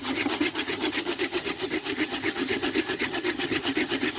Sound effects > Objects / House appliances
TOYMisc-Samsung Galaxy Smartphone Etch A Sketch, Shaking, Erasing, Looped Nicholas Judy TDC
An etch-a-sketch shaking while erasing. Looped.